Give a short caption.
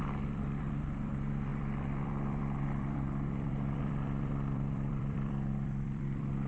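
Air-ambulance helicopter's rotors and turbine engine running as it climbs away after takeoff.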